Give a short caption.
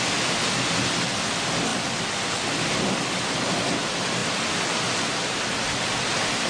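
Heavy rain pouring steadily onto tree foliage and grass, a dense, even hiss.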